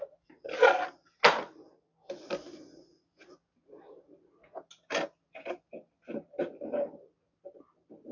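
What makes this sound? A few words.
plastic handling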